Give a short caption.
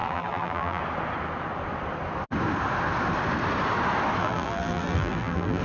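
Steady road-traffic noise of motor vehicles passing.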